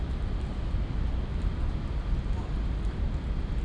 安祥公園, Da’an Dist., Taipei City - in the Park
in the Park, Bird calls, Raindrop sound, Thunder, Thunderstorm coming to an end